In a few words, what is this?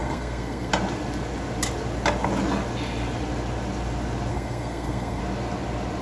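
frying pan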